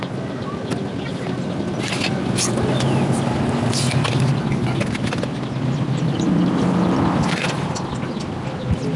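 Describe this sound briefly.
Scattered light clicks and taps from handling a folding ruler and marker against an old refrigerator's side panel while measuring and marking it out.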